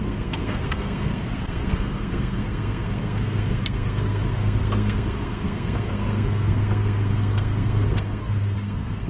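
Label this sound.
car engine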